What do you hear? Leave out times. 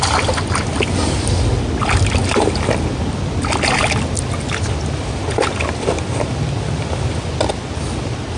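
Small, irregular splashes of a hooked yellow perch thrashing at the surface of the water as it is played in to the rocks.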